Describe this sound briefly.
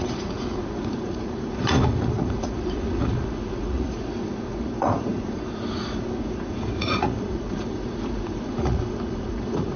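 Whole tomatillos and jalapeño chiles dropped one at a time into an enamel-coated pot, each landing with a sharp knock against the pot and the produce already in it: about eight knocks at uneven intervals, over a faint steady hum.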